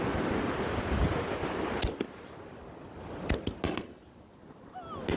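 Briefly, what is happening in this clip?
Consumer 5-inch canister firework shell.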